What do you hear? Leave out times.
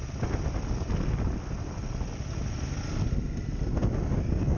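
Trail motorcycle engine running as the bike rides along, heard from a helmet-mounted camera, with wind buffeting the microphone.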